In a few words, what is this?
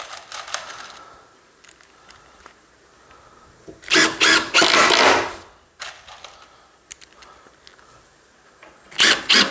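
impact driver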